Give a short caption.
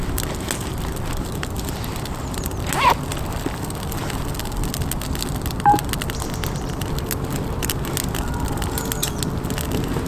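Small teepee campfire of thin sticks crackling, with scattered sharp pops and snaps as the kindling catches.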